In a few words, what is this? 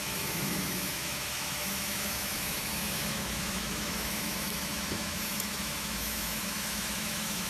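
cutting machine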